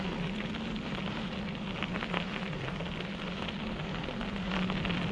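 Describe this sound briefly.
Bicycle tyres rolling over a dirt and gravel trail: a continuous crackling crunch, with a low hum underneath that wavers in pitch.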